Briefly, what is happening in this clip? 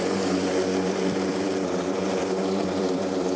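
Toro commercial battery-powered rotary lawn mower running at full power, its electric blade motor giving a steady, even hum as it cuts and bags grass.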